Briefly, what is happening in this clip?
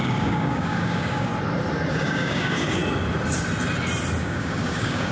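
CSX freight train passing close by.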